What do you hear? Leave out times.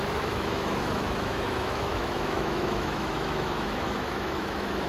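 Mercedes Actros 1842 tractor unit's 420 hp Euro 6 diesel engine idling steadily.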